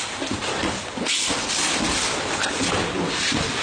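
Two grapplers scuffling on mats in a jiu-jitsu roll: irregular rubbing, shuffling and light knocks, with a short sharp hiss about a second in.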